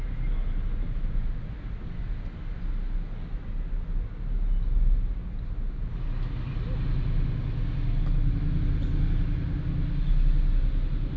National Formosa University, Taiwan - Playing baseball
Playing baseball
Binaural recordings
Sony PCM D100+ Soundman OKM II
Huwei Township, Yunlin County, Taiwan